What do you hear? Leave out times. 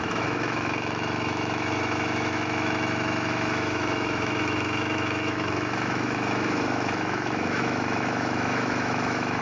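Excavator-mounted hydraulic vibro hammer running steadily as it vibrates a steel sheet pile down, with the Hyundai excavator's engine working under load.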